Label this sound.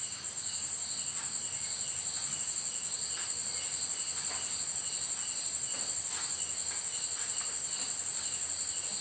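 insects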